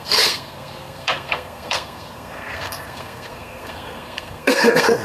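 Tool handling: a rustle and a few light metal clicks as a cordless drill fitted with a 13 mm socket is set on a bolt. Near the end the drill runs in a short burst, snugging the bolt down.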